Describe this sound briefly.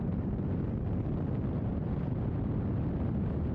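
Freefall wind rushing over a skydiver's helmet-mounted camera microphone: a loud, steady buffeting wind noise, heaviest in the low rumble, that never lets up.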